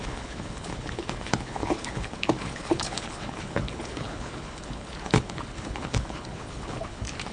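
Litter of young puppies nursing on their mother: soft, irregular clicking and smacking of suckling.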